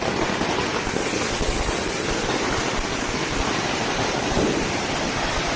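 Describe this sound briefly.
A long Diwali chain of small firecrackers (a 'wala' string of thousands) bursting in a continuous, rapid crackle of bangs far too quick to count, loud and unbroken.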